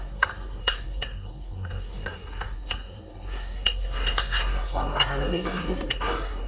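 Ceramic bowl and wooden chopsticks clinking against a metal cooking pot as chopped herbs are scraped in: a run of sharp clinks, several ringing briefly, busier in the second half.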